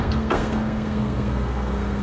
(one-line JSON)
{"title": "E 46th St, New York, NY, USA - Demolition Truck", "date": "2022-04-01 17:30:00", "description": "Demolition truck destroying office furniture.", "latitude": "40.75", "longitude": "-73.97", "altitude": "14", "timezone": "America/New_York"}